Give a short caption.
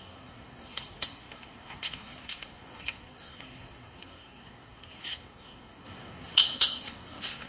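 Hand socket ratchet clicking in short runs of rapid clicks, again and again, as the intake manifold bolts are undone one after another.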